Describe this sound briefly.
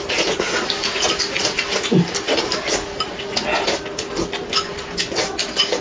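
Close-up eating sounds: wet chewing and lip smacking as roast chicken is torn apart by hand and eaten, with a spoon clinking against a glass cup. A faint steady hum runs underneath.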